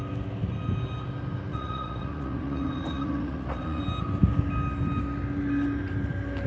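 A vehicle's reversing alarm beeping about once a second, with the engine running under it.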